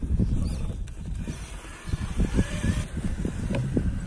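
Axial Capra RC rock crawler working its way over granite: the motor and drivetrain run irregularly with crackling and creaking from the tyres and chassis on the rock. A short, loud burst stands out about three seconds in.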